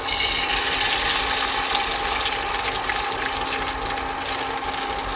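Egg and sausage frying in hot oil in a frying pan: a steady sizzle full of fine crackles, with a faint steady hum underneath.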